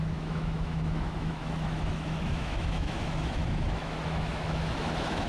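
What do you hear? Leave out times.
Small ocean waves breaking and washing up a sandy shore.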